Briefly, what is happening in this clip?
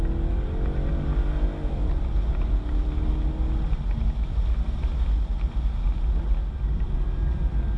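VFII Commodore's 6.2-litre V8 engine heard from inside the cabin under hard driving, with a constant deep rumble.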